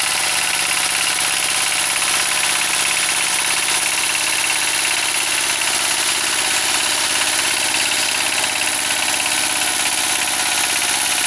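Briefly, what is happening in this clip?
ZUBR 12 hp walk-behind tractor's single-cylinder diesel engine running steadily under load while driving a rotary tiller through garden soil.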